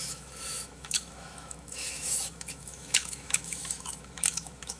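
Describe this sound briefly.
Chewing and wet mouth sounds of people eating braised monkfish (agujjim), with many short clicks and small crunches.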